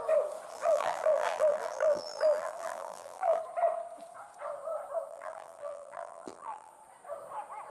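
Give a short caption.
Hunting dogs barking and yelping in quick runs of short barks, the excited baying of a pack on the chase of a wild boar.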